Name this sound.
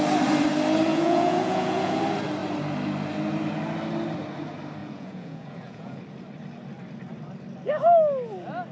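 car engine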